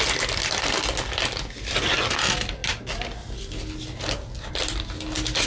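Clear plastic packaging crinkling as a bracelet is taken out of it, with a few sharper crackles about two and two and a half seconds in.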